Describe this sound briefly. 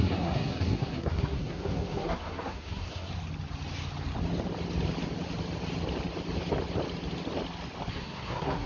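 A small boat's engine running steadily under way, with water rushing past the hull.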